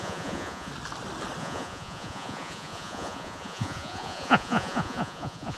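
Steady wind and surf noise on the beach. About three and a half seconds in comes a short cluster of sharp knocks mixed with brief tones sliding up and down in pitch.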